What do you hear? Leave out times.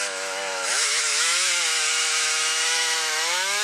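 Husqvarna T540 XP two-stroke top-handle chainsaw cutting into maple wood, its engine pitch sagging under load and climbing back again and again as the throttle is worked.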